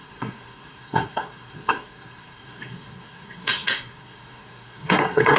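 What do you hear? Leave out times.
Aluminum pressure canner lid being turned and lifted off, with light metal clicks and knocks.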